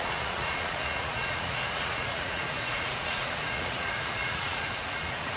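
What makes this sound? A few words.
freight train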